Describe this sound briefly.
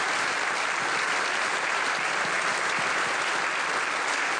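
A large audience applauding steadily and without pause, a standing ovation.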